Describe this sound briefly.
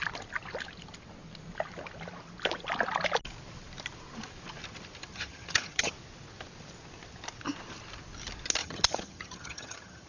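Water being poured and sloshed in bursts.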